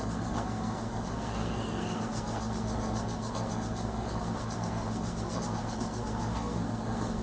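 Oil-based colored pencil scratching on a coloring-book page in quick, light back-and-forth strokes, filling in a leaf. A faint steady hum runs underneath.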